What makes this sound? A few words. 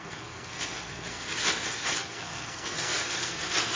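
plastic bag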